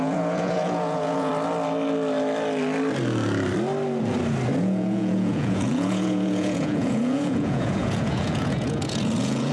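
Mud truck engine running hard. From about three seconds in it revs up and down in quick repeated swells, about one a second, as the truck churns through the mud pit.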